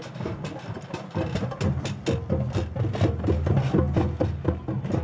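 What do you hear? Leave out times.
A vehicle engine running at low speed as an SUV tows a trailer float slowly past.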